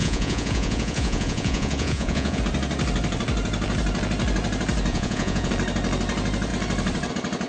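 A wooden fishing boat's engine running under way with a rapid, even putter. The deep rumble drops away near the end.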